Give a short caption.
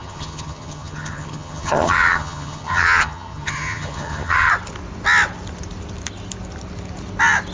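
House crows cawing.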